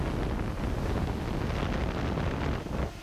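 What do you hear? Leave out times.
Storm 8 multirotor drone's electric motors and propellers running in flight, heard from the camera mounted on it, with heavy wind and prop-wash noise on the microphone.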